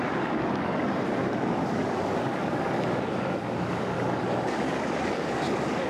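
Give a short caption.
Off-road vehicle driving on a snowy forest track, heard from outside the open side window: engine and tyre noise under a steady, loud rush of wind on the microphone.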